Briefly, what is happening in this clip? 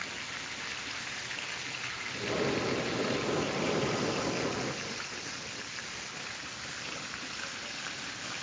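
Flour-dredged mutton snapper pieces flash-frying in hot oil in a skillet, a steady hissing sizzle.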